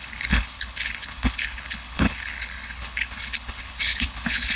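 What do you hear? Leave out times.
Fingers pressing and poking thick, foamy slime made with lotion and foaming hair soap in a plastic tub, giving irregular small sticky clicks and crackly pops.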